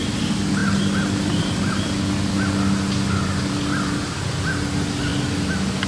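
A bird calling repeatedly in the woods: short chirps about twice a second, with a few higher thin notes, over a faint steady low hum.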